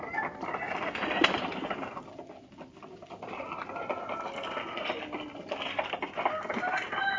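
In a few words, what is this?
pigeon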